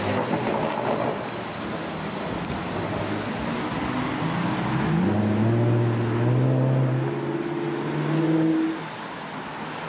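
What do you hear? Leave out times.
Busy street traffic with trolleybuses and cars passing.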